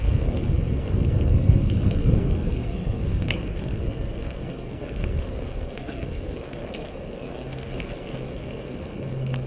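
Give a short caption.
Wind rushing over a mountain bike camera's microphone, mixed with the rumble and rattle of the bike rolling over a dirt singletrack.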